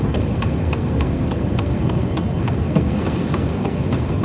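Mechanical chess clock ticking faintly and evenly, about three ticks a second.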